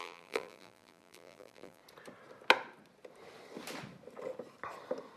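Metal pry picks scraping and levering at the seam of a Xiaomi Mijia soap dispenser's plastic cover, with a few sharp clicks as its snap clips pop loose, the loudest about two and a half seconds in.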